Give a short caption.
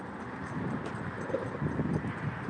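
Steady rolling noise of a dog-drawn wheeled rig moving along a concrete sidewalk, with street traffic and scattered light clicks.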